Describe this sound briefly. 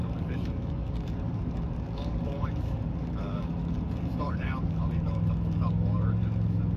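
Vehicle engine and road noise heard inside the cabin while driving.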